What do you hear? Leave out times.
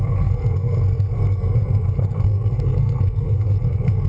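Wind and road rumble on the microphone of a bicycle's handlebar-mounted camera while riding: a steady, heavy low rumble at an even level, with a few faint ticks from the bike.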